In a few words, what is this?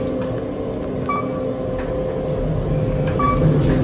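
elevator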